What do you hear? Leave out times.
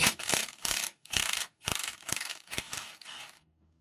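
A ratchet wrench clicks in a series of short bursts as it backs out one of the 18 mm bolts holding the front strut to the steering knuckle.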